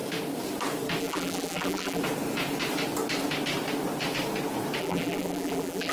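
Chalk tapping and scratching on a chalkboard as words are written: a quick, irregular run of sharp ticks, one to several a second, over a steady low hum.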